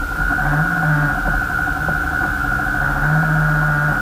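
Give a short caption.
Small electric motor of a radio-controlled boat running, with a steady whine over a lower hum that rises and falls in pitch again and again as the throttle is eased on and off.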